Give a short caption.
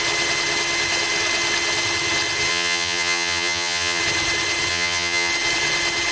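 Cordless drill running steadily, its bit grinding into glass kept wet by a trickle of water from a hose.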